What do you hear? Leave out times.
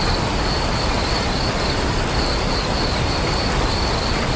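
Shallow, stony river flowing with a steady rush of water, under a continuous, rapidly pulsing high chirring of crickets.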